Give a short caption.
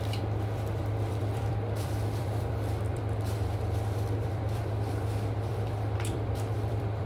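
Steady low hum.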